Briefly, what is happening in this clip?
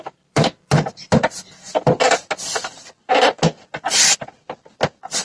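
Hands handling and seating a Ford Figo's plastic air filter housing and intake hose: a string of plastic clicks, knocks and short scrapes.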